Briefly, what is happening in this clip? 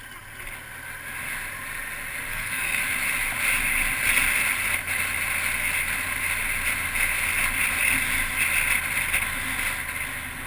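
Touring motorcycle riding along a road: wind rushing over the fairing and microphone, with the engine's low drone underneath. The drone drops away briefly a few times.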